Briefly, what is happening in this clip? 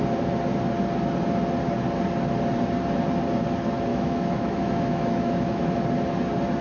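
Shop dust-extraction vacuum running steadily with a constant hum.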